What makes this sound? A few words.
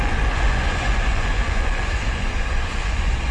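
freight train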